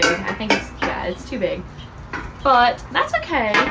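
A ceramic candle jar and its lid clinking and knocking against a glass tabletop, several sharp clicks spread through the moment.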